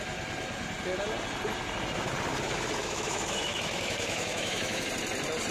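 An engine running steadily with a fast, even pulse, with faint voices in the background.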